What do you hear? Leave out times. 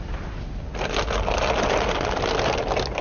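Clear plastic sheeting crinkling and crackling as it is grabbed and pulled by hand.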